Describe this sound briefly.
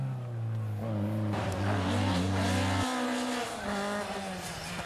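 Historic rally cars passing one after another: each engine revs up and drops back repeatedly through gear changes and the corner.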